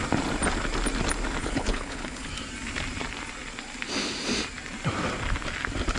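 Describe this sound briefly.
Mountain bike rolling down a rocky dirt singletrack: tyres crunching over gravel and the bike rattling on the bumps, with a low wind rumble on the helmet-mounted camera's microphone.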